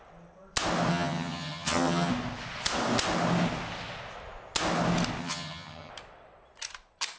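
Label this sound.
rifle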